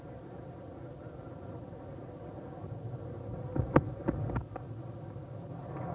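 Cricket bat striking the ball: one sharp crack about four seconds in, among a few smaller knocks, over the steady low murmur of the Test ground crowd on an old TV broadcast soundtrack.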